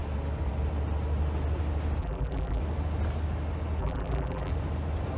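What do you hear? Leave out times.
Scania L94UB bus's rear-mounted diesel engine heard from inside the passenger saloon, running under load on the move with road and tyre noise.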